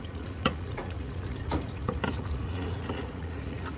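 Crawfish tails and their juices sliding and being pushed out of a container into a pot of onions cooked in butter: a soft wet trickle with a few light clicks, over a low steady hum.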